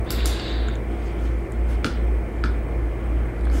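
Two faint computer mouse clicks about half a second apart, over a low steady hum.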